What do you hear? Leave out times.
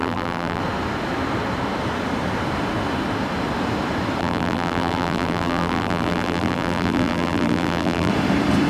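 A train running by.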